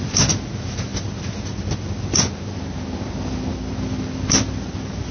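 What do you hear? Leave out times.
Short, sharp clicks of a finger tapping the touchscreen of an ASUS Padfone 2 smartphone.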